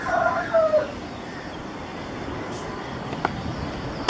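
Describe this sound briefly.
Steady rumble of a jet airliner's engines on final approach.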